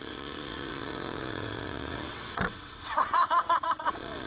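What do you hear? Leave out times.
125 cc enduro motorcycle engine running while the bike is ridden, its pitch rising and falling with the throttle.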